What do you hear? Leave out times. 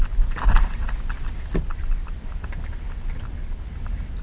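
Water lapping and splashing against a kayak's hull, with wind rumbling on the microphone and scattered small clicks and crackles.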